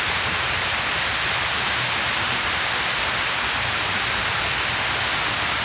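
Water rushing steadily down a concrete weir spillway into the pool below, a dense, even hiss.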